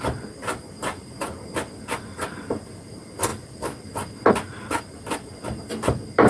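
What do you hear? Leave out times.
Kitchen knife chopping vegetables on a wooden cutting board, mincing them fine.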